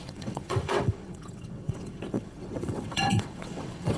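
A man chewing a mouthful of fresh pasta, with soft mouth sounds and faint clicks. A short sharp sound about three seconds in is the loudest moment.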